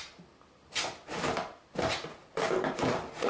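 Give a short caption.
Paper gift bag and thin plastic sheeting rustling and crinkling in irregular bursts as kittens pounce on, paw and climb into them. The bursts come in clusters.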